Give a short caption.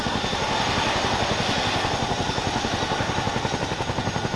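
Boeing CH-47F Chinook tandem-rotor helicopter running on the ground with its rotors turning: a steady, loud rush of rotor and turbine noise, with a constant high turbine whine on top.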